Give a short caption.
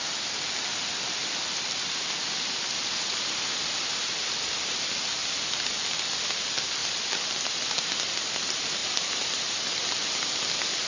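Steady, even hiss of rain mixed with the rush of a flooded river running over its banks.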